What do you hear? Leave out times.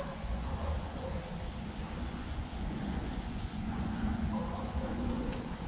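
Steady, high-pitched chorus of insects.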